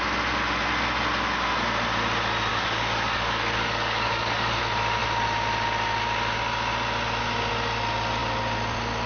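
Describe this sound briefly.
Bridge inspection truck's engine running steadily at idle, with a faint steady whine above the hum.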